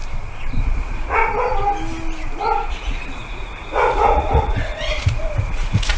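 A dog barking and yipping in a few short bursts over a low rumble.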